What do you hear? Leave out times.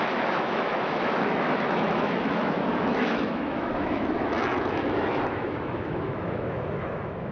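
Jet engines of a close formation of Frecce Tricolori Aermacchi MB-339 jets flying by overhead.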